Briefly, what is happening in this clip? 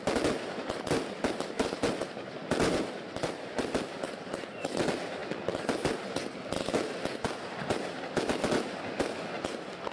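Small consumer fireworks cakes going off.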